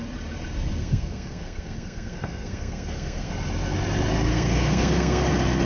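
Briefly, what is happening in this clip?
Ford Ranger pickup's engine running as it crawls slowly over a rocky dirt track.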